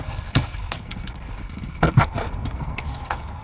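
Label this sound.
frying pan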